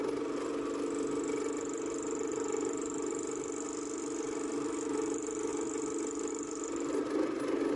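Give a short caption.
Komunar 2M112 belt-driven bench drill press running at about 1400 rpm, milling a keyway into a steel shaft with a small cutter in its chuck: a steady machine drone.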